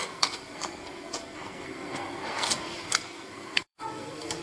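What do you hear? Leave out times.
Butter knife spreading ketchup on crisp toast on a china plate: soft scrapes and scattered light ticks of the blade, over a steady low background hum.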